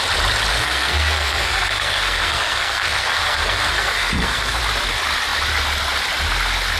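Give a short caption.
Muddy floodwater rushing and splashing in a steady stream over a dirt road.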